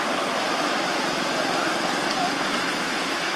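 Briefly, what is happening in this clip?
Steady outdoor background noise, an even hiss with no clear single source, with a few faint brief chirps over it.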